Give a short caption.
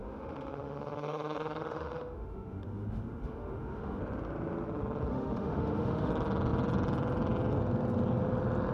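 Very loud Ford Mustang exhaust, heard from inside a following car as the Mustang accelerates.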